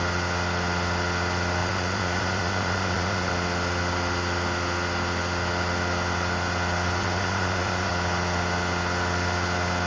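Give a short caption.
Amphibious microlight trike's rear-mounted pusher engine and propeller running steadily in level flight, a constant drone that does not change pitch.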